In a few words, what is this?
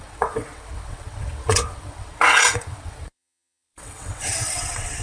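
spoon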